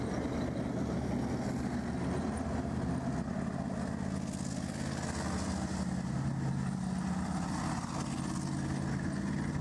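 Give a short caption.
Main battle tanks driving on a dirt course, with the loud, steady drone of a tank diesel engine.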